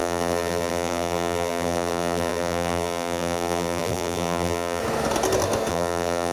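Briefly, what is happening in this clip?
Electric hand mixer running on low speed, its beaters working instant pudding mix and milk in a glass bowl.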